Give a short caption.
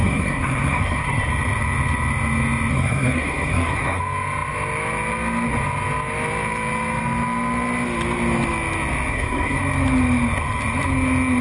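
Racing motorcycle engine heard on board at speed under heavy wind rush. The engine pitch climbs and falls several times as the bike accelerates along the straights and slows for the corners.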